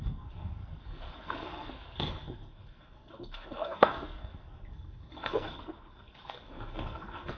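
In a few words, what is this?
water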